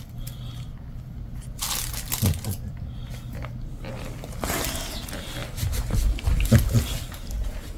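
Crinkly material being crunched and rustled, in two spells: one about one and a half seconds in, and a longer one from about four seconds in, with a few soft thumps near the end.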